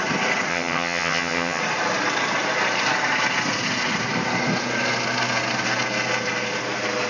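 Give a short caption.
Eurocopter EC135 air-ambulance helicopter lifting off and climbing away overhead: a loud, steady rotor noise with a high turbine whine running over it.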